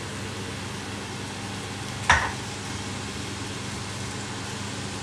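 Cauliflower and broccoli florets sizzling in a hot pan of sauce with a steady hiss. A single sharp knock comes about two seconds in.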